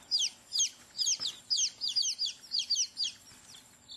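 Young downy chicks peeping: a run of shrill, falling peeps about three a second from several birds, easing off near the end.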